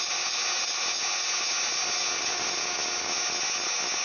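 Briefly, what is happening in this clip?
TIG welding arc on 7075 aluminium plate, buzzing and hissing steadily.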